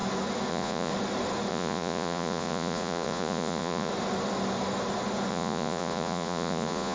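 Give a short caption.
Steady engine drone and road noise of a vehicle driving through a road tunnel, with a constant low hum running under the noise.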